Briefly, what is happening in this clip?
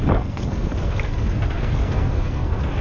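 Wind rushing over a helmet-mounted camera's microphone while mountain bike tyres run over a rocky dirt trail at speed, a steady low rumble.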